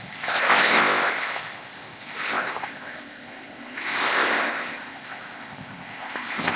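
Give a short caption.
Small waves washing onto a beach.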